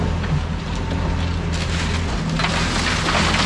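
Boat's outboard engine running steadily underway. About one and a half seconds in, a loud rushing noise sets in: ice being poured from a bag into the fish hold.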